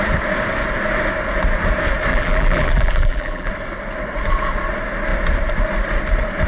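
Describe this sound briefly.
Mountain bike rolling fast down a dirt trail strewn with leaves.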